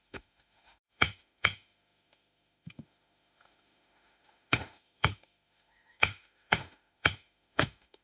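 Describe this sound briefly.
A machete chopping into soil and wood, and a wooden stick pounding a sharpened bamboo stake into the ground.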